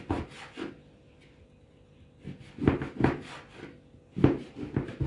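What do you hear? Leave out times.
Kitchen knife slicing a rolled, pan-dried flatbread dough into noodle strips on a plastic cutting board.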